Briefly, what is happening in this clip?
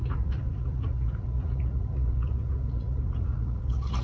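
Mouth sounds of a person chewing battered, fried cauliflower, with small crunches and wet clicks.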